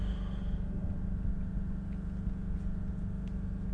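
A steady low rumbling drone with no change in pitch, with a couple of faint clicks.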